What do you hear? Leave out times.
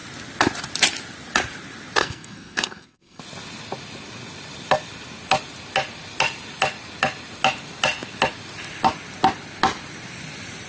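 Hand tools striking wood: hatchet blows and a wooden mallet driving a chisel into a log's end grain to hollow out a wooden plate.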